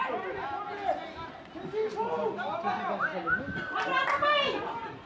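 Several voices at a football pitch chattering and calling out over one another, with a loud, high shout about four seconds in.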